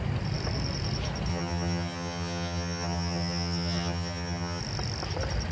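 Night insects chirping: a fast run of short, evenly spaced high chirps, broken by several high buzzing trills of about a second each, over a steady low rumble.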